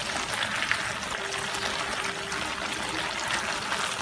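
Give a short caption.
Coconut milk boiling hard in a pan, a steady bubbling with many small crackling pops, as it is cooked down to render coconut oil and latik.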